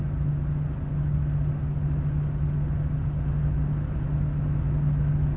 Sahurs, France - La Bouille - Sahurs ferry
We are crossing the Seine river, using the Ferry from Sahurs and going to La Bouille.
19 September 2016, 07:10